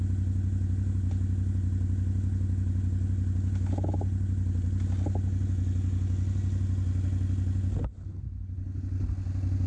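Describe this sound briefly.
ATV engine running steadily at low trail speed, heard close up from the quad itself, with occasional knocks and rattles of the machine over the rough trail.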